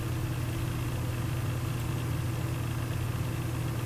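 A steady low hum, unchanging throughout, with no speech.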